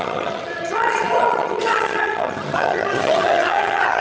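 Raised voices of coaches and spectators echoing in a large sports hall, with a few sharp thumps about halfway through.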